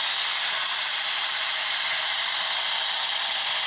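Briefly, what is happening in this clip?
Electric stick blender with a balloon-whisk attachment running steadily at speed, its motor whirring and the wire whisk rattling in a stainless steel bowl as it beats a foamy egg-and-sugar mixture for sponge cake.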